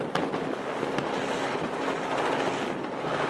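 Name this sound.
fireworks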